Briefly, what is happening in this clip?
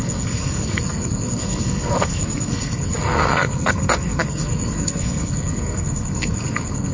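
Wet mud and water squelching and splashing in short scattered bursts as clumps of rice seedlings are pulled up by hand from a flooded seedbed.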